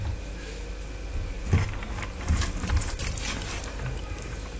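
Close-miked wet eating-by-hand sounds: fingers squishing and pulling chicken in curry and working rice, with a run of sharp wet clicks in the middle, over a steady low hum.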